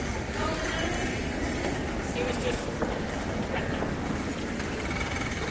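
Background noise of a large indoor hall: a steady low rumble with faint, indistinct voices of people talking at a distance.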